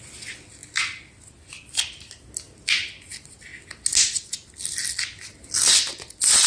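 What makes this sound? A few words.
candy wrapper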